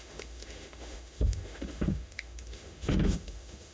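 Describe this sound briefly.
Young Rottweiler puppies play-biting and scuffling with one another, with irregular soft thumps and small scratchy clicks.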